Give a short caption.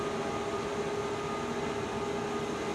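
Electro-hydraulic linear cable engine running.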